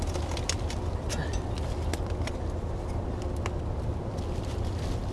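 Steady low rumble of wind on the microphone, with scattered light clicks and taps throughout.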